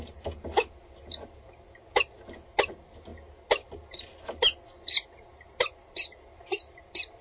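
Peregrine falcon moving about on the metal grating of a nest box: a string of sharp clicks and knocks, joined from about three and a half seconds in by several short, high squeaky notes.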